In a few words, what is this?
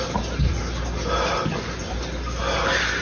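handling noise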